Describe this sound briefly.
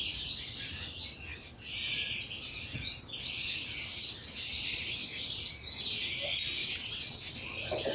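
Dense, continuous chirping of many small birds.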